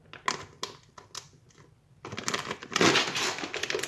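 Plastic zip-lock freezer bag being sealed: a few small clicks and rustles as the seal is pinched shut, then from about two seconds in loud, steady crinkling as the bag is pressed flat to push the air out.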